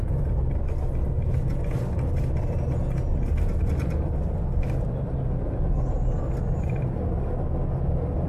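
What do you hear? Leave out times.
Airliner cabin noise as the jet rolls along the runway after landing: a loud, steady low rumble from the engines and the rolling aircraft.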